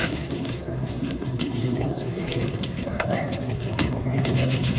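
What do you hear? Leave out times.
Water running and splashing while oily motorcycle engine parts are scrubbed by hand, with repeated rubbing and scraping strokes.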